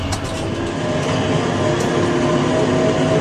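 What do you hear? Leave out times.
JCB 3DX backhoe loader's diesel engine running as the machine drives over rough field ground, heard from inside the cab with a few light rattles.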